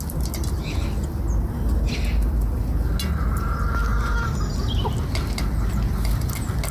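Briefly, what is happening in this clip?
Aseel chickens pecking grain from a metal pan: scattered sharp clicks of beaks striking the pan, over a steady low rumble.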